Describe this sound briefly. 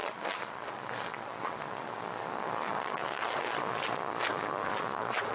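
Shoes crunching and scuffing on gravel in quick, irregular clicks as a man dances, over a steady low hum.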